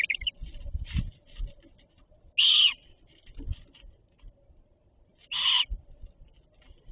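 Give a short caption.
Great horned owl chicks giving raspy food-begging screeches.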